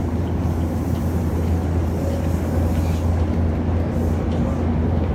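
Steady low rumble and hiss of a train standing at the platform.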